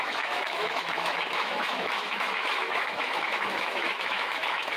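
Audience applauding: many hands clapping at once, a dense, steady patter.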